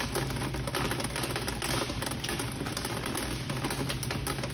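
Rain on the supermarket roof heard from inside: a dense, irregular patter of small taps over a steady low hum. The roof is leaking onto the floor.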